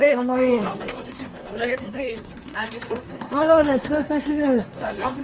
Following a man with a trolley who is trying to sell plants at the bazar. XY.
10 September 2012, ~12:00